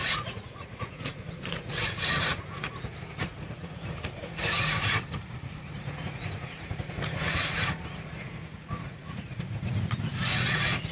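Spinning reel sounding in short runs of about half a second, five times, while a hooked arapaima pulls against a hard-bent rod. A couple of sharp clicks, over a low steady hum.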